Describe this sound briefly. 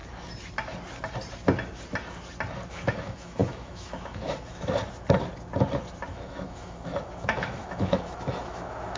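Irregular metal knocks and clinks of hand work on a double-acting hydraulic cylinder as its piston is worked out.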